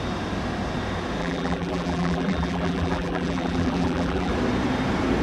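ÖBB Railjet electric trains: a steady running rumble with an electric whine that rises slowly in pitch, growing louder toward the end as the train approaches the platform.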